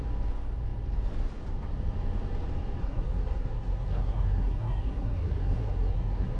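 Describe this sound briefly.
Steady low rumble of a 2003 Gillig Phantom transit bus driving, heard from inside the passenger cabin.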